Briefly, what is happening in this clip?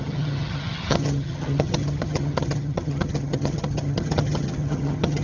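Aerial fireworks display: a dense stream of bangs and crackles from bursting shells over a continuous low rumble.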